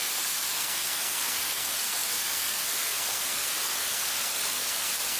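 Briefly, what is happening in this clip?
Waterfall cascading down tiered limestone rock: a steady rushing hiss of falling water, with faint distant voices now and then.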